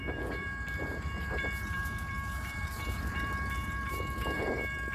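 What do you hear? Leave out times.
Railroad crossing bell ringing on and on as steady high tones, with the crossing falsely activated and no train coming because a gate arm is stuck on the overhead lights. A city bus's engine idles close by as a low, steady rumble.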